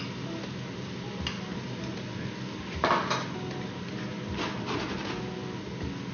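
Blanched rice cakes stirred into soy-based sauce in a frying pan, a utensil scraping and clinking against the pan over a faint sizzle. The loudest knock comes about three seconds in, and a few more follow near the end.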